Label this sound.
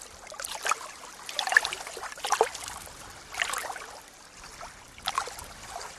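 lake waves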